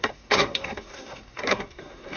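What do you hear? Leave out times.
Irregular metallic clicks and clinks, some with a short ring, as metal parts on a homemade drill press head are worked by hand.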